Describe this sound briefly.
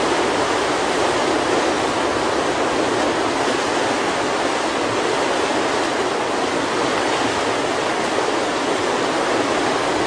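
River whitewater rushing steadily through a standing wave and hole, a constant even noise of churning water with no breaks.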